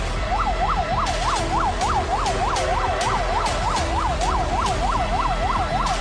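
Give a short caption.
Ambulance siren on fast yelp.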